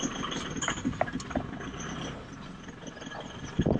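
Toyota Hilux pickup moving slowly over a rough dirt track, heard from inside the cab: low engine and tyre rumble with scattered small knocks and rattles, and a louder couple of thumps near the end.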